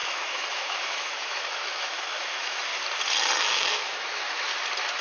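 V8 engine of a hot rod pulling tractor running at the end of a pull, smoke still coming off it, with a louder burst for under a second about three seconds in.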